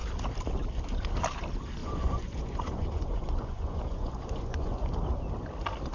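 Steady low rumble of wind buffeting the microphone on an open boat, with a few light clicks and taps scattered through it.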